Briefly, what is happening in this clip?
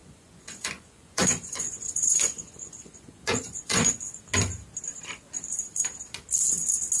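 Feather cat-teaser wand (a 'fishing-rod' cat toy) hanging from a wardrobe door handle, rattling and tapping against the door as a cat paws and bites its lure.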